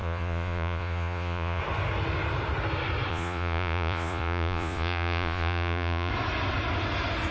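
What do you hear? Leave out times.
Airbus A320 airliner on final approach with its landing gear down, its two IAE V2500 turbofans giving a steady jet roar with faint whining tones.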